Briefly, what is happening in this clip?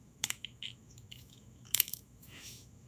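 Green slime being pressed and squeezed by hand, giving a few short, sharp crackling pops.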